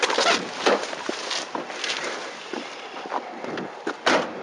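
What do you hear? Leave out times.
Scattered knocks and thumps.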